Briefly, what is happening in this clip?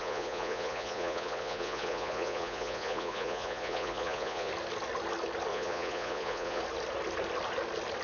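Water trickling and splashing steadily from a three-tier polystone garden fountain, spilling from bowl to bowl in an even, unchanging stream.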